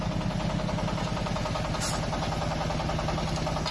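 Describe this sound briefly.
Single-cylinder diesel engine of a QT4-30 hydraulic block machine running steadily.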